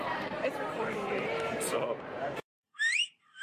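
Several voices chatter at once in a school hallway, cut off abruptly about two seconds in. Near the end a short, high whistle-like tone glides up.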